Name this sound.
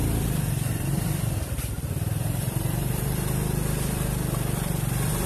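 motorcycle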